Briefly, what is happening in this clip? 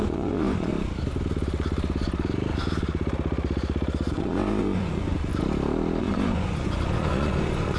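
Dirt bike engine heard from the rider's seat, its pitch rising and falling again and again as the throttle is worked over rough trail, with scattered knocks from the bike over rocks.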